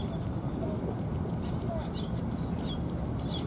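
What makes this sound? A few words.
outdoor ambience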